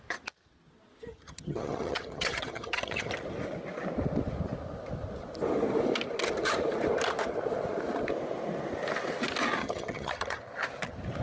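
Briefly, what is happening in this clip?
Skateboard wheels rolling on smooth concrete, with many sharp clacks of the board hitting the ground as tricks are popped and landed.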